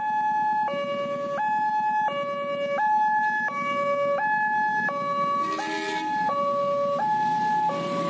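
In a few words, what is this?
level-crossing alarm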